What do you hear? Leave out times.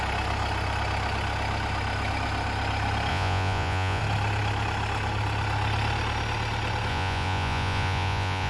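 A dump truck's engine runs while its tipped bed unloads mulch.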